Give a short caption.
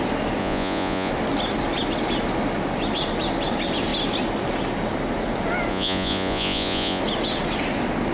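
Small songbirds giving scattered short, high chirps over a steady low outdoor background rumble.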